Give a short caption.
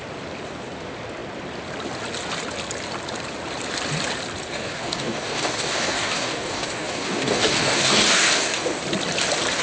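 Steady rush of a river current.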